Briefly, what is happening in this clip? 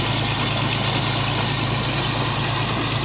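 An engine drones steadily at a constant speed: the suction dredge's pump engine driving mud slurry ashore through a hose.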